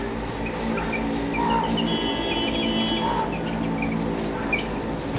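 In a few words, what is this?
chicken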